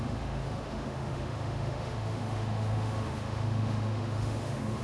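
Motor engine running steadily at a constant speed, a continuous low drone.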